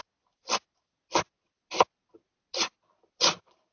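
Large kitchen knife slicing a wedge of purple cabbage thin on a plastic cutting board: a crisp crunch with each stroke, about seven even strokes, roughly one and a half a second.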